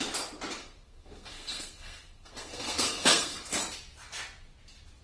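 Rummaging: hard objects and packaging clattering and rustling as parts are handled, in several separate bursts, the loudest a sharp knock about three seconds in.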